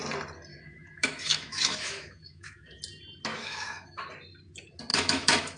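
Steel ladle stirring rice and liquid in an aluminium pressure cooker, scraping and knocking against the pot several times.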